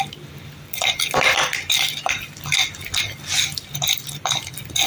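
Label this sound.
spoon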